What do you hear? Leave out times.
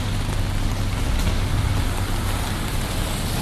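Steady hiss of rain falling on a city street, under a low, steady rumble of traffic.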